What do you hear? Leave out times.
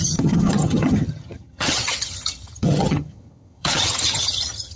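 Bottles and jars smashing on hard paving, with breaking, shattering glass.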